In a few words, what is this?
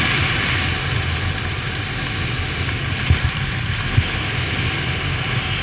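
wind noise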